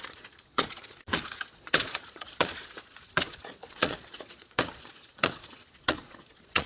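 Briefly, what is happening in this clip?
Dry wood being chopped for firewood.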